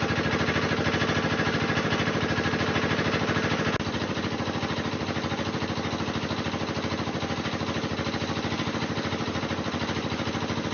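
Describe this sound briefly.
An engine running steadily at idle. Its tone changes abruptly a few times.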